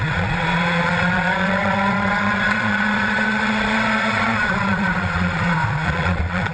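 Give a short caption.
Rotax Max 125cc single-cylinder two-stroke kart engine heard close up from on board, racing hard.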